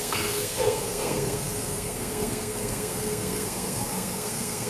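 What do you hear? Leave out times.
Steady mechanical din of a factory workshop: a continuous hum with a steady mid-pitched tone.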